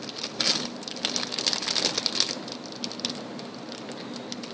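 Plastic candy wrapper crinkling and crackling as a gummy mustache on a stick is unwrapped and pulled out of it.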